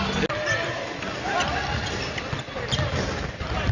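Basketball being dribbled on a hardwood court during live play, a few separate bounces, over the murmur of voices in the gym.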